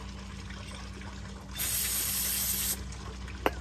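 A hiss of aerosol spray lasting about a second, squirted into a passage of a varnished carburetor, then a single sharp click near the end. A low steady hum underneath.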